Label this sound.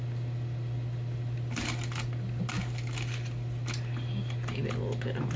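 room hum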